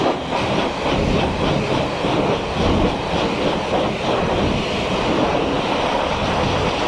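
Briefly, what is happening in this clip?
Motorcycle engine running steadily under way, mixed with wind rush on the microphone.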